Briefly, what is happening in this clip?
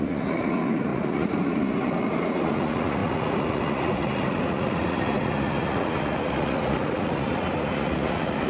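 London Underground Northern Line 1995 Stock train running in from the tunnel to a platform with a loud, steady rolling rumble.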